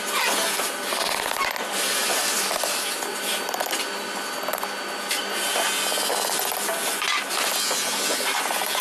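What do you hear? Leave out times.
Hammer blows on a steel punch driving parts into metal bearing housings, with sharp metal clinks and knocks of parts handled on the bench. The strikes are irregular, some in quick runs of taps.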